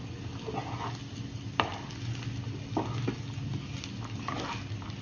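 Wooden spatula stirring cooked rice in a non-stick kadai, with soft scraping and a few light knocks of the spatula on the pan, the sharpest about one and a half seconds in. The rice sizzles faintly in the ghee as it is turned.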